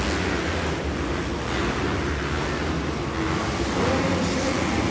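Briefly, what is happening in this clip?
Dirt bikes racing around an indoor arenacross track, their engines revving up and down through the corners, over a steady din of crowd and voices.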